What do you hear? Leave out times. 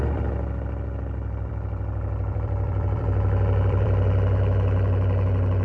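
6.2-litre V8 of a 2023 Chevy Silverado 1500 through a Borla S-type dual-exit quad-tip exhaust: the starter cranks briefly.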